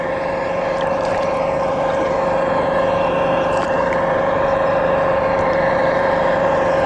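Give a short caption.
Steady drone of a running motor, holding one pitch throughout, with a few faint clicks.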